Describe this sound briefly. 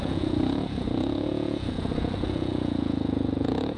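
Polaris Predator 500 sport ATV's single-cylinder four-stroke engine being ridden hard on a dirt track, its pitch rising and falling again and again with throttle and gear changes.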